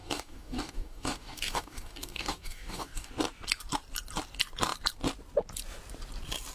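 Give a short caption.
Close-miked crunching and chewing of a frozen block of matcha ice: dense, irregular crackling crunches as the ice is bitten and ground between the teeth.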